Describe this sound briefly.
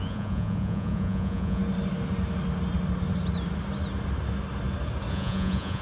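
Approaching diesel freight locomotives: a steady low engine drone and rumble.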